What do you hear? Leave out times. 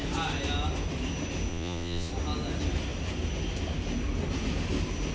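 R46 subway car running along the track, heard from inside the car: a steady, loud low rumble.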